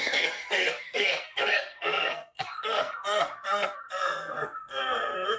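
A man making a rapid run of harsh, throaty vocal noises, about a dozen in a row, the last two longer and more voiced.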